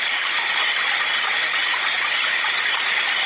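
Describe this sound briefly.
Creek water trickling and running, picked up by a trail camera's microphone.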